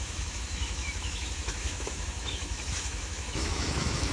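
Pork slices frying in a wok over a gas burner: a steady sizzling hiss with scattered small pops, growing louder and fuller about three and a half seconds in.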